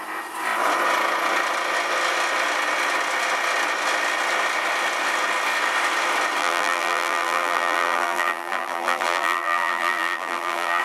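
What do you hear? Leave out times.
Electric centrifugal juicer running as spinach is pushed down its feed chute onto the spinning shredder basket. The motor's pitch sags and recovers under the load.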